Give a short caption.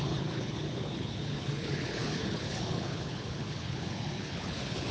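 Motorcycle engines running amid street traffic: a steady low rumble that swells and eases a little.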